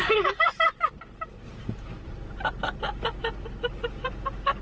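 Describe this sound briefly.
Two women laughing hard.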